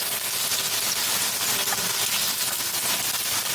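Beaten eggs frying in hot olive oil with cumin seeds in a pan over high gas: a steady sizzling hiss with scattered small crackles.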